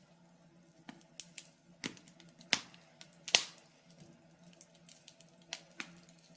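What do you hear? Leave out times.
Logs burning in a fireplace, crackling: irregular sharp pops and snaps, some much louder than others, over a faint steady hum.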